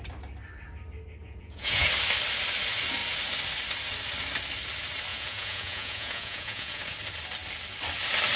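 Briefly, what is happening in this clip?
Wet vegetables, just lifted from water, hitting hot oil in a steel kadai and sizzling loudly.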